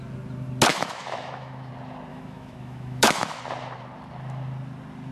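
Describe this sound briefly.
Rifle shots.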